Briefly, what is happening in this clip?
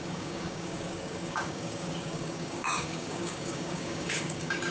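Flat metal spatula stirring and scraping a thick curd-and-onion masala in a metal kadai, clinking sharply against the pan now and then.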